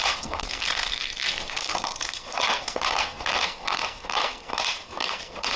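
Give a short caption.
Close-up crunching of raw rice grains being chewed.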